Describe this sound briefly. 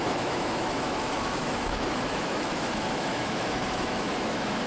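A helicopter's turbine engine running on the ground: a steady high whine over a steady broad rushing noise.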